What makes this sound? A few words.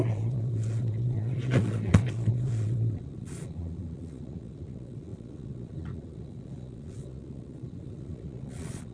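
handling noise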